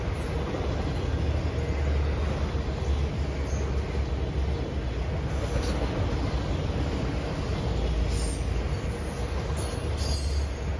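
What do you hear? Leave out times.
Freight train of autorack cars rolling past close by: a loud, steady rumble of steel wheels on rail.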